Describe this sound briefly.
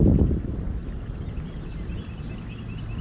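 A baitcasting rod and reel.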